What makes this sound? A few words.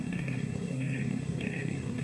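insect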